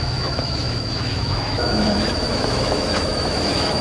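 A steady, high-pitched insect trill, one unbroken tone, over a low rumble.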